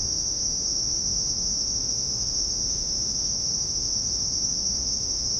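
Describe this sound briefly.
Steady night chorus of crickets, a continuous high-pitched trill with no breaks.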